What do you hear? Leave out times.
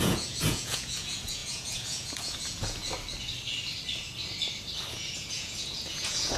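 Birds and insects chirping in the background.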